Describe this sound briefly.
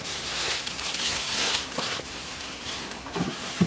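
Plastic wrapping and bubble wrap crinkling and rustling as a wrapped item is handled and lifted out of its cardboard box.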